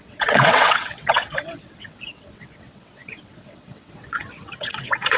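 Two brief splashes of water, about half a second in and near the end, as a small fish is pulled from the reservoir on a hand line.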